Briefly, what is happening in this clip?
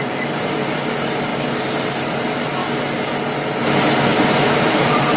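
Ninja dual-drawer air fryer running, its fan giving a steady hum with several fixed tones over an even hiss.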